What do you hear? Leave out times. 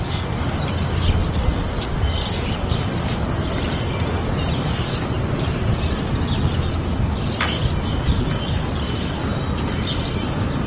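Outdoor ambience.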